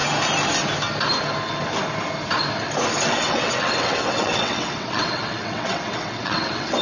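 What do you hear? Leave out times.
Brick force wire mesh welding machine running.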